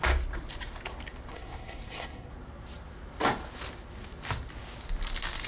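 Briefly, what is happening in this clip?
A cardboard hobby box of 2023 Bowman Chrome baseball cards opened and its foil card packs handled, with a few sharp clicks.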